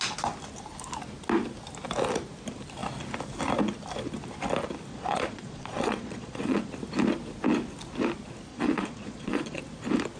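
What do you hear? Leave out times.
Close-up biting and chewing of a block of wet chalk.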